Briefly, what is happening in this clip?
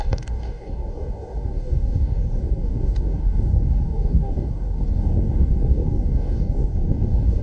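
Wind buffeting the camera's microphone.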